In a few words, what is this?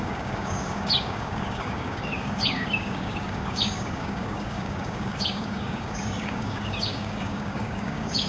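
songbird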